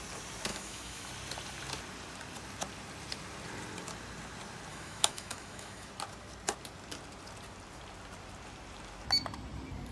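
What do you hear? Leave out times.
Handling a self-heating meal kit: a plastic water pouch is cut open and its water poured over the heating pack, and the plastic food tray is set into its heating box, with scattered clicks and taps.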